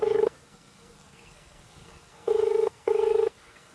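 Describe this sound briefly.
Phone ringback tone playing from a smartphone's loudspeaker.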